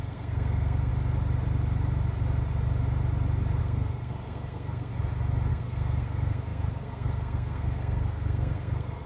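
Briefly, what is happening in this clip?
2018 Honda Accord engine idling: a low rumble that swells and dips unevenly in loudness.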